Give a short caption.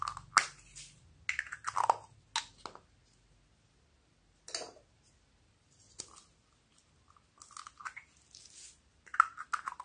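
Small foam beads crackling and rustling as bead-filled mesh stress balls are squeezed and emptied onto slime. The sound comes in irregular crunchy bursts with a few short squeaks, with quiet gaps between.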